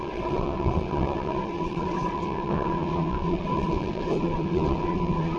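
JR Kyushu 811 series electric train running at a steady speed, heard from inside the car: the steady hum of its externally fan-cooled traction motors over the rolling noise of the wheels, with one short knock at the very end.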